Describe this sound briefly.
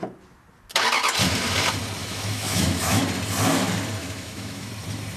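Carbureted car engine on a points ignition, freshly fitted with new, lubed points, starting after a few light clicks.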